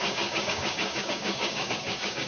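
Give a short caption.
Toy steam locomotive running on its track with a hissing, quickly and evenly repeating chuff, growing steadily fainter as it moves away.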